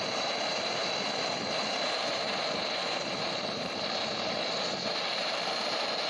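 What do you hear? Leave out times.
Hand-held butane blowtorch burning with a steady hiss as its flame is played over a cast-iron engine block, burning off oil that keeps leaching out of the iron's pores.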